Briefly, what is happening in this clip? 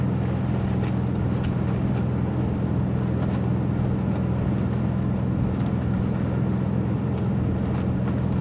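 A steady low mechanical hum at two constant pitches, with a faint wash of background noise over it. It does not change for the whole stretch.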